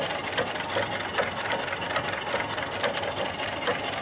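Small steam engine (2.75-inch bore, 4-inch stroke) running steadily under the boiler's steam, a regular clatter of about two to three beats a second over a steady hiss.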